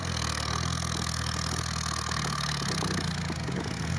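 An off-road vehicle's engine running steadily at low revs, its note shifting slightly near the end.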